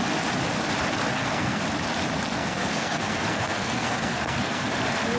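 Boiling mud pool of Yellowstone's Mud Volcano, churning and venting steam: a steady hiss with low, irregular gurgling underneath. A single sharp click comes near the end.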